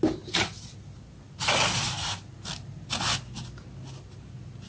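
Sheet paper rustling and crinkling as a folded paper tail piece is pushed into the body of a paper plane: two short crackles, then a longer rustle about one and a half seconds in, another about three seconds in, and a few faint ticks.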